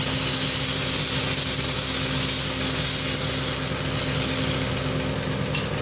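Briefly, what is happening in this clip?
Dosa batter sizzling and hissing on a hot cast-iron tawa as it is ladled on and spread.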